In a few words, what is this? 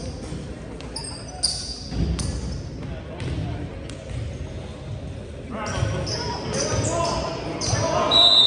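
buzzer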